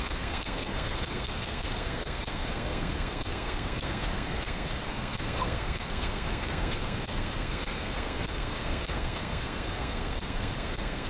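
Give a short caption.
Scissors snipping hair: short, crisp snips coming in quick irregular runs with brief pauses between.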